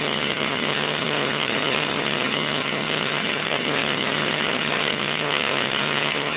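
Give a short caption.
Whitewater rushing through a river standing wave: a loud, steady, even noise of churning water with no break.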